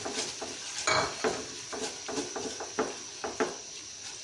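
A spatula knocking and scraping against a non-stick wok as a sauce of onions and chopped coriander is stirred. The strokes are short and irregular, several a second, with the loudest about a second in, over a faint sizzle.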